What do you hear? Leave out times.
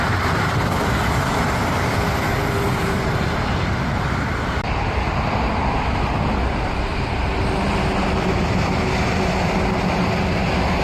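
Jet engine noise of an Airbus A321-211 on final approach, from its CFM56 turbofans.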